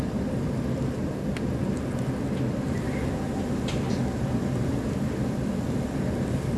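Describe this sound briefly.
Steady low rumble inside a stopped E531-series electric train car: the car's equipment humming faintly while strong wind buffets the body. A few faint ticks come through.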